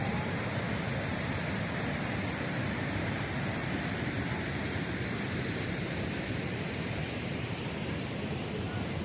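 Steady rushing background noise, even throughout with no distinct events.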